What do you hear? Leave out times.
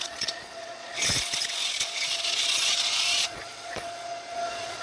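Vacuum cleaner running with a steady motor whine, its floor head on carpet sucking up small crunchy bits that click and rattle up the wand.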